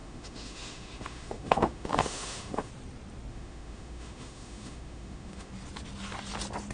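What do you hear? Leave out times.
Glossy catalog pages being turned by hand.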